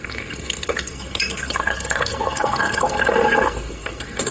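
Water-based solution poured through a glass funnel into a narrow-necked glass flask, splashing and trickling for a few seconds and stopping near the end, with a couple of light clinks of glass.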